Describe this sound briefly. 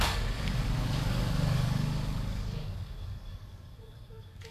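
A cat crunching dry kibble from a plastic tub, a run of small, irregular crisp crunches.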